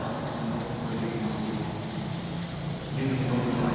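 Speech only: a man giving a religious lecture in Indonesian.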